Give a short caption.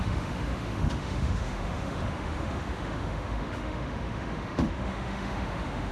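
A car running close by on a street as a police patrol car moves off slowly, with steady road and street noise.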